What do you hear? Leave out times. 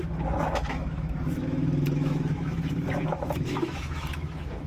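Sucking and chewing as ripe mango flesh is eaten off the fibrous seed, with a low steady rumble underneath.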